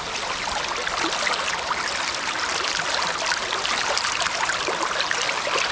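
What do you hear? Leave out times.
Shallow stream water flowing over flat bedrock close to the microphone: a steady, even babble of water.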